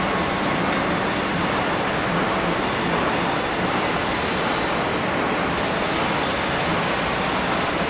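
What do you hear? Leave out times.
Motorcycle wheel-rim roll forming machine running.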